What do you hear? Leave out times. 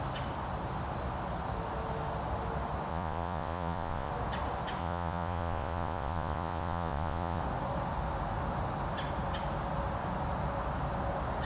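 Steady chorus of crickets and other insects, high-pitched fast pulsing trills that never let up, over a steady background hiss, with a few faint ticks.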